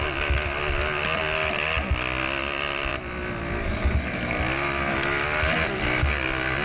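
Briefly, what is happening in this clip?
Honda CRF450R's single-cylinder four-stroke engine at race pace, revving up and falling back again and again as the rider works the throttle and gears over rough ground, with wind rumble on the bike-mounted microphone.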